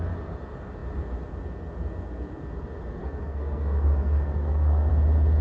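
Low background rumble under a faint steady room hiss, swelling louder for a couple of seconds near the end.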